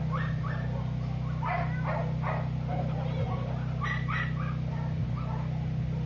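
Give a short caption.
Small dog giving short, sharp barks in quick runs of two or three, about a dozen in all. They are play barks: the dog is crouched low in a play bow.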